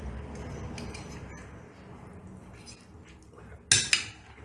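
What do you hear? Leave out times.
A fork and spoon clink and scrape against a ceramic plate while spaghetti is twirled and eaten.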